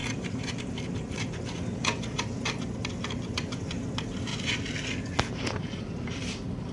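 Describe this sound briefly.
Mag-Float magnetic aquarium cleaner with a razor blade scraping algae off the tank glass: a dense, irregular run of small scratchy ticks over a steady low hum.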